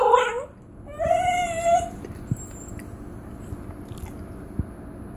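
Dog yodelling, the warbling call that basenjis make instead of barking: one call tails off just after the start, and a second, shorter call rises and falls about a second in. After that there is only low background with a few faint taps.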